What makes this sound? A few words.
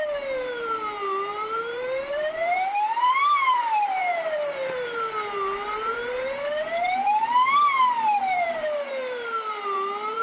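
siren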